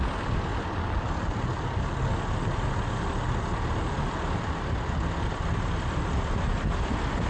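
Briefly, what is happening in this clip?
Steady running noise of a slow-moving vehicle.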